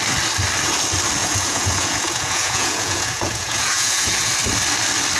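A tomato-and-paprika sofrito sizzling in a non-stick frying pan as a spatula stirs it, with a few light scrapes of the spatula against the pan.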